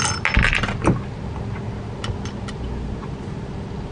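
Dense burst of small metallic clicks and rattles in the first second, then a few faint ticks, as the spinning reel's rotor, bail and small screw are handled during reassembly.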